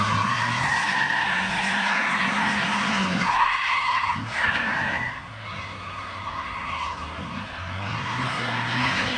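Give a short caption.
Car engine revved hard and held at high revs, falling off and climbing again several times, with the tyres squealing as the car slides through tight turns on asphalt.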